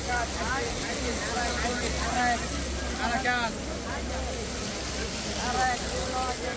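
Dense crowd of many voices talking and calling over one another, with a steady low rumble underneath.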